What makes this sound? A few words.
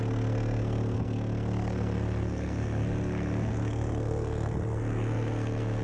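boat engine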